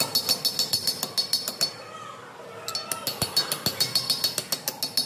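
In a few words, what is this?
hammer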